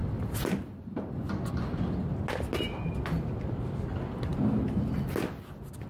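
Louisville Slugger XXL slowpitch softball bat striking mush balls: two sharp hits, about five seconds apart, with fainter clicks between them.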